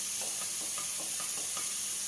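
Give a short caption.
Chopped onions and tomatoes sizzling in hot oil in a frying pan, with a wooden spatula stirring them and giving scattered short scrapes and taps against the pan.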